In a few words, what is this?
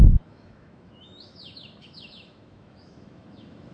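bird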